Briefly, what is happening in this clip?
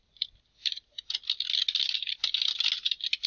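Typing on a computer keyboard.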